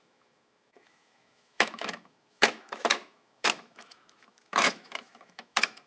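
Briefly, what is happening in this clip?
Hard plastic action figures knocking and clacking against each other and a plastic toy playset, with rustling and scraping from a gloved hand handling them. There are sharp taps at irregular intervals and a few longer stretches of rubbing noise.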